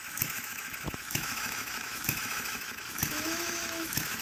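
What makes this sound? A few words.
gas engine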